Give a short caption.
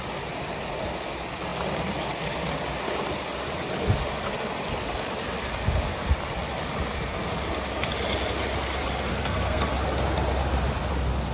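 Gauge 1 model trains running on an outdoor layout.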